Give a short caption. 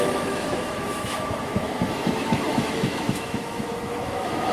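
Z2N double-deck electric commuter trains running through a station: the traction motors whine in steady and slowly gliding tones over the rumble of wheels on rail.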